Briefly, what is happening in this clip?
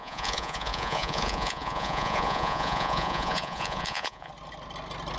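1948 Farmall Cub's four-cylinder flathead engine being cold-started by hand crank after a winter's rest: a series of sharp clacks while it is cranked.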